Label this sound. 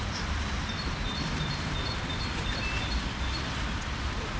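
bird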